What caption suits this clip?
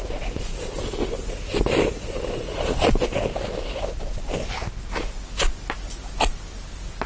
wood balls friction, scrape
Medium to small sized wooden balls rubbing against each other.